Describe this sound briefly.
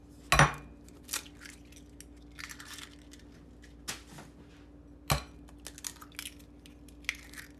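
A fork beating eggs in a ceramic bowl.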